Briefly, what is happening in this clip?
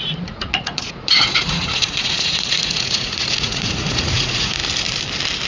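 Electric arc welding crackling and sizzling.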